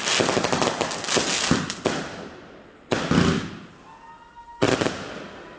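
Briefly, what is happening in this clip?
Fireworks going off.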